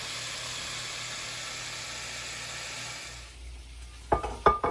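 Ground sausage sizzling as it browns in a cast iron skillet, a steady hiss that stops about three and a half seconds in. Near the end come several sharp knocks.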